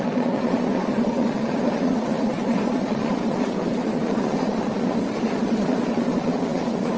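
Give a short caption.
Steady running noise of a moving passenger train heard from on board, its wheels clicking over the rail joints.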